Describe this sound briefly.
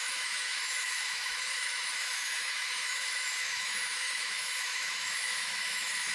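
Steady mechanical hiss with a faint, even high whine from the motorized bicycle-wheel mechanisms of a kinetic sculpture running. There are no distinct knocks or changes.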